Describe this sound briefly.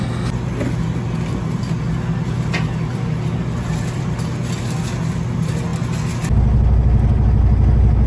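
A steady low hum.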